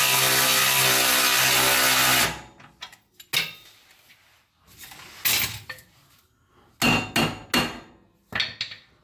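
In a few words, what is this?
power drill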